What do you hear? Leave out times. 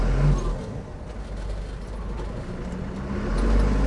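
Bus engine and road rumble heard from inside the cab while the bus rolls slowly.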